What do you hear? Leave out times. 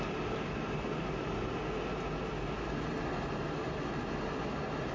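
Cabin noise inside a Boeing 717 in flight: the steady drone of its rear-mounted Rolls-Royce BR715 turbofans and rushing airflow.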